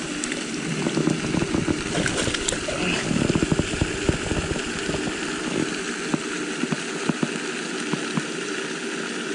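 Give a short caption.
Shallow water splashing and sloshing as a freshly caught bass is held and moved in the water at the pond's edge, with many small clicks and knocks from handling.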